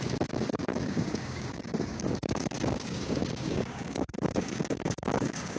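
Wind buffeting the phone's microphone on the open deck of a moving boat, in irregular gusts, over a low steady drone from the boat's engine.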